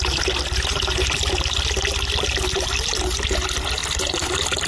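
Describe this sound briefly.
Freshly pressed cashew apple juice running and trickling steadily down a channel in the rock.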